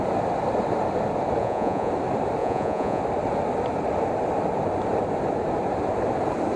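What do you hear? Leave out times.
Steady roar of a swollen, muddy river in flood rushing over rocks below a waterfall.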